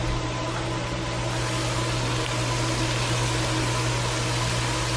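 Chopped onion and bell peppers frying in butter in a nonstick skillet: a steady sizzling hiss over a constant low hum.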